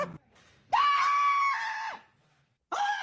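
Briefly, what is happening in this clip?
Two loud, high-pitched screams.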